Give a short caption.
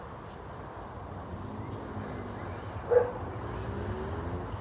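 A dog barking in short single barks.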